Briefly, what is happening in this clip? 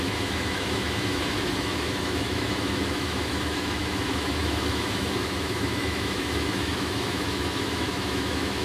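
Electric washing machine running steadily, its motor giving a constant hum with a faint high whine over a hiss of churning.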